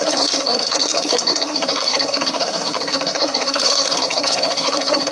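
A small machine runs steadily with a fast, even ticking of about eight ticks a second. Over it, a plastic squeegee rubs and scrapes a few times across a PEI sheet as it is pressed down.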